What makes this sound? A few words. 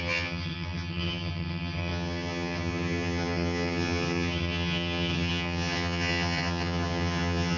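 vehicle horn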